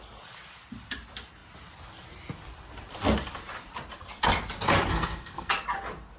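A door being handled: a string of knocks and bumps, the loudest a little past halfway.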